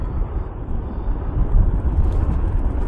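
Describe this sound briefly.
Wind buffeting a chest-mounted microphone on a moving electric scooter, a dense low rumble mixed with road noise.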